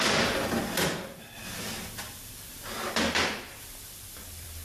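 Mercedes 722.6 transmission case being handled and set down upright on a metal workbench: sharp metal clunks at the start, about a second in and about three seconds in, with scraping and shuffling between them.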